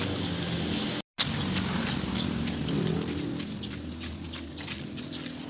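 A high, rapidly pulsing insect chirp, about ten pulses a second, over a low steady background rumble. It starts just after a brief drop-out to silence about half a second in and fades toward the end.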